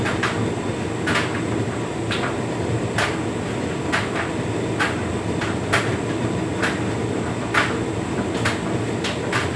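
Hotpoint Ultima S-Line tumble dryer running a standard cottons cycle: a steady hum from the motor and drum, with light clicks and taps about once a second as the load tumbles in the drum.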